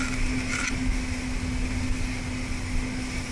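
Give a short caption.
Rigid inflatable boat's engine running steadily at sea, with a low hum and rumble.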